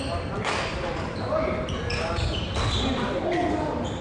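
Echoing badminton hall during play: court shoes squeaking and thudding on the wooden floor, sharp hits, the clearest about two-thirds of a second in, and voices in the background.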